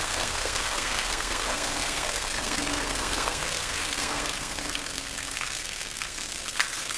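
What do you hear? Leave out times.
Water gushing from the discharge pipe of a water-powered elevator's hydraulic cylinder and splashing onto the floor.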